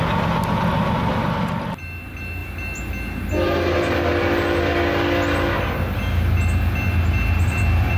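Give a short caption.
A BNSF diesel freight train with covered hopper cars rolling past, its locomotive engine and wheels on the rails making a steady heavy rumble.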